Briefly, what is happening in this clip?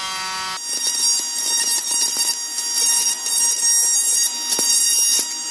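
Cordless oscillating multi-tool with a plunge-cut blade running as it cuts away the inside of a plastic battery-pack top.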